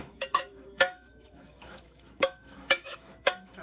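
A utensil stirring spaghetti in meat sauce in a pot, knocking against the pot about seven times in uneven strokes, each a sharp clink with a short ring, over a soft wet stirring of the noodles.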